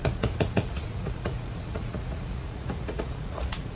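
Light clicks and taps from work at a computer drawing station: a quick run of about eight in the first second, then a few scattered ones, over a low steady hum.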